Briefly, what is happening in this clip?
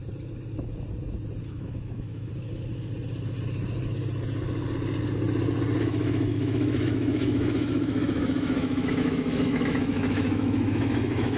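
Pakistan Railways ZCU30 diesel locomotive hauling a passenger express through the station.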